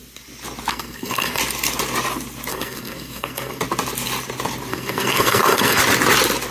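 Packaging crinkling and rustling as it is handled and opened, starting about half a second in and loudest about five and a half seconds in.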